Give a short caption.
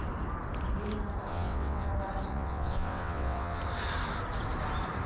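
A school public-address announcement heard from far off: a voice over loudspeakers, faint and carried a long way. Small birds chirp briefly now and then.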